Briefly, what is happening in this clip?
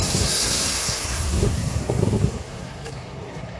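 Air hissing loudly out of the pressure relief valve of an inflatable deck that has reached full pressure while the inflation pump is still running.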